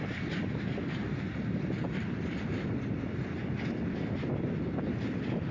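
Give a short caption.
Freight train of open coal wagons rolling past over a railway bridge: a steady rumble with wheels clicking over the rail joints.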